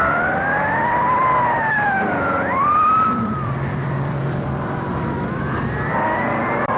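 Emergency sirens wailing, rising and falling in pitch and overlapping one another, over a low steady drone, on a thin-sounding old film soundtrack.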